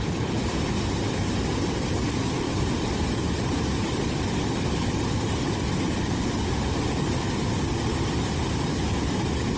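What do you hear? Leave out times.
Steady roar of a waterfall and fast-flowing river water, an even rushing noise with no breaks.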